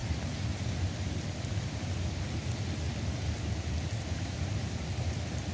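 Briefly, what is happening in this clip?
Steady rain, an even hiss with a low rumble beneath it and no single drops or thunderclaps standing out.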